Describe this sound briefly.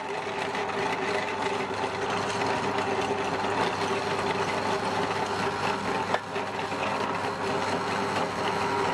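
Motorised meat grinder running steadily with a constant hum, its auger crushing pieces of calabash (bottle gourd) into mush. The sound starts suddenly as the machine is switched on.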